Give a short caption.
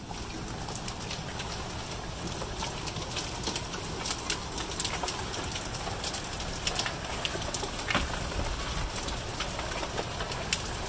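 Hailstorm with rain: a steady hiss with many sharp ticks of hailstones striking a wooden deck and a lawn.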